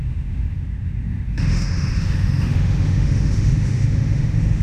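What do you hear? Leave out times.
Wind buffeting the microphone outdoors.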